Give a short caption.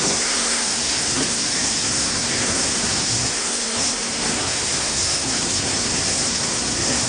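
EGO Power+ 3200 PSI battery-powered pressure washer on turbo mode, spraying through a 40-degree nozzle onto a car's paint and the floor: a steady hiss of spray over a steady hum from the washer.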